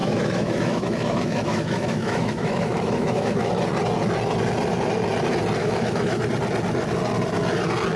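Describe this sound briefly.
Small handheld butane torch burning with a steady hiss, its flame played over wet acrylic pour paint to heat the surface and bring up cells.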